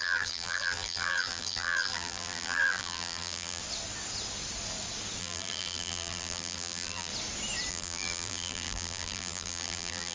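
A crow cawing five times in quick succession over the first three seconds, then smaller birds chirping faintly over a steady outdoor background.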